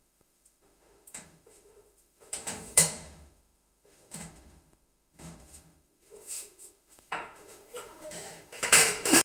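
A metal spoon scraping and clinking against a frying pan as cooked saag is scooped out, in several separate scrapes and knocks, the loudest near the end.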